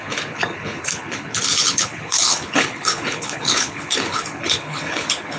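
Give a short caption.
Chewing and crunching of roast chicken and crispy fried chicken skin, with wet mouth clicks and the rustle of hands tearing the food.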